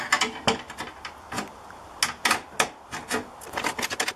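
Hammer striking a screwdriver to punch a knockout out of a sheet-metal breaker panel box. It makes a run of irregular, sharp metallic knocks, with some strikes coming in quick succession.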